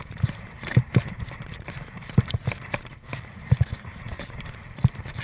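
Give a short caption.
Mountain bike being ridden over rough cross-country trail.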